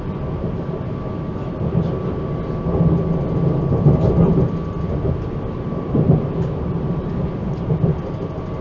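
Inside a DB class 442 (Bombardier Talent 2) electric multiple unit on the move: a low rumble of the running gear that swells and eases, with a steady high tone above it and a few faint clicks.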